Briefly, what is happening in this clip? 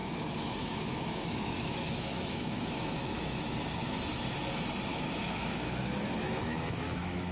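Twin turboprop engines of a Beechcraft 1900D airliner running on the ground, a steady loud propeller drone with a high turbine whine that glides in pitch.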